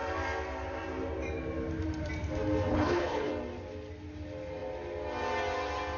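Train's air horn sounding a chord in several long blasts, over a low rumble.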